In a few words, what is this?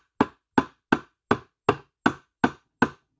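hammer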